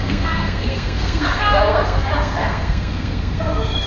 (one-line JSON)
{"title": "Shuangxi Station, New Taipei City - Train station hall", "date": "2012-06-29 17:34:00", "latitude": "25.04", "longitude": "121.87", "altitude": "34", "timezone": "Asia/Taipei"}